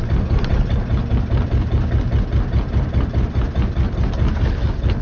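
A motor running steadily with a low rumble while the pot-hauling winch brings a lobster pot up to the boat.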